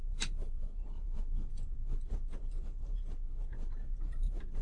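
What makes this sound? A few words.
hex key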